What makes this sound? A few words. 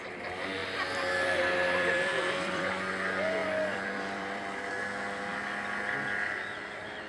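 motorboat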